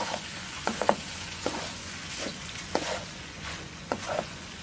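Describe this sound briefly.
Flat noodles and prawns stir-frying in a non-stick wok.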